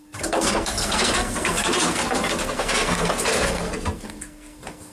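Small elevator's door machinery clattering and ratcheting loudly for about three and a half seconds as the car stands at the ground floor and the door is opened. It fades near the end as the door is pushed open by hand.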